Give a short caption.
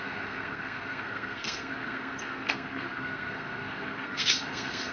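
Steady hum of an idle CNC router with its spindle stopped, holding two steady tones, broken by a few sharp clicks and taps from hands working at the machine.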